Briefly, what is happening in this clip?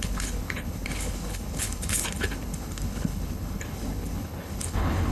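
Tiny metal spatula scraping and clicking irregularly against a miniature stainless steel pan while chopped onions and ginger garlic paste are stirred, over a low steady hum.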